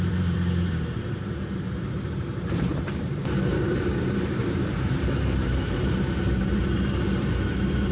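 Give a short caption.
Jeep Gladiator driving slowly on a gravel forest road, heard from inside the cab: a steady low engine and tyre rumble, with a few brief clicks along the way.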